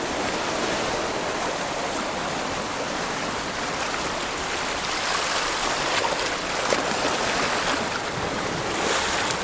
三貂角, New Taipei City - Sound of the waves
On the coast, Sound of the waves
Zoom H6 MS mic+ Rode NT4
Gongliao District, New Taipei City, Taiwan, 21 July 2014